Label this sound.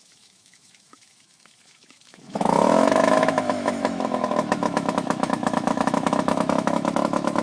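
outboard motor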